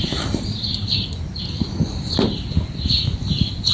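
Dog eating cake from a plastic bowl: irregular wet chewing and lapping smacks with small clicks, and one sharp click about two and a half seconds in.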